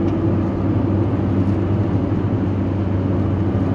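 Car being driven, a steady low drone of engine and tyre noise heard from inside the cabin.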